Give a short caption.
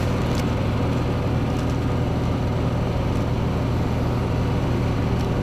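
A small engine running steadily with a low, even hum.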